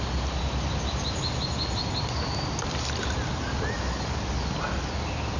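A songbird singing a quick run of about eight short high notes, ending on a brief held note, over a steady low background rumble; one sharp click about two and a half seconds in.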